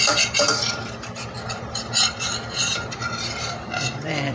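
Metal spoon stirring liquid in a stainless steel pan, scraping the pan's bottom, with a few sharp clinks of spoon on metal.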